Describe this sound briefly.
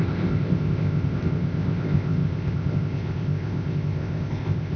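Steady cabin noise of a Boeing 777-200ER heard inside the cabin by the wing during the descent: the even, low rumble of airflow and the GE90 engines, with a faint steady high whine over it.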